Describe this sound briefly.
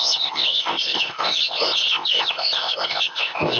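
A flock of two-week-old kampung chicks peeping constantly, many short high chirps overlapping, with scattered rustles and ticks of feed being poured into a plastic feeder and pecked at.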